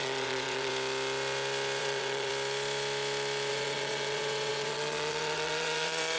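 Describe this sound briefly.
Portable fire pump's engine running at full throttle while it pumps water to the nozzles.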